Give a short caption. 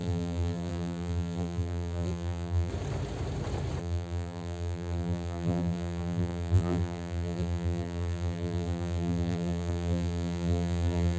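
Heavy rain pelting a car's roof and windshield, heard from inside the car, over a steady low rumble.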